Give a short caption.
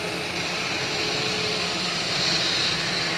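N-scale model freight train running past.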